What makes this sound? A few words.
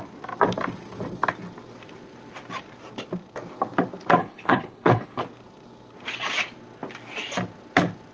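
bar clamp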